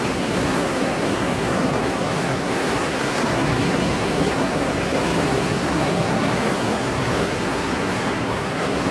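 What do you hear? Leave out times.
Lake Superior waves breaking and washing over a flat rock shoreline: a steady, continuous wash of surf.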